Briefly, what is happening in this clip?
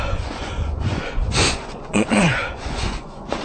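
Footsteps crunching in snow, a few irregular steps.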